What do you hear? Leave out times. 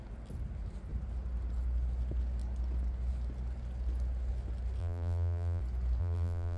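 Footsteps of a person walking up a dirt forest trail, irregular and soft.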